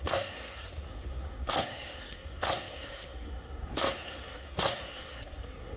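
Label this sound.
rifle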